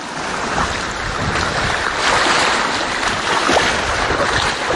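Shallow sea water sloshing and splashing around wader-clad legs while wading through choppy water over a rocky reef, with a few small splashes and wind buffeting the microphone.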